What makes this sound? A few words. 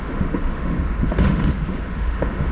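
fireworks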